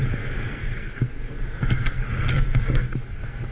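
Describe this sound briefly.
Riding through deep powder snow with a mounted action camera.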